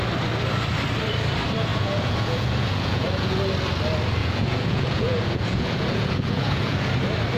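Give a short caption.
Steady street traffic noise from passing cars and motorbikes, with indistinct voices of people nearby.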